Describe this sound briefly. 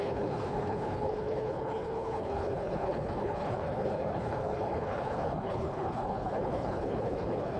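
Inline-four superbike engine pulling hard through the gears, its pitch climbing in each gear and dropping at each upshift, over heavy wind rush.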